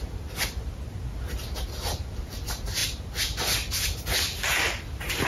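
Paintbrush rubbing and dabbing on a stretched canvas: a run of short scratchy strokes that come closer together and louder toward the end.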